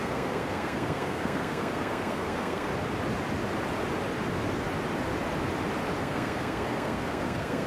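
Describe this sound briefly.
Flash-flood water rushing across a wash choked with woody debris: a loud, steady rush that does not let up.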